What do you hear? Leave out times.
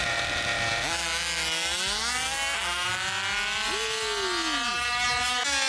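Small two-stroke gas engines of 1/5-scale RC drag cars running.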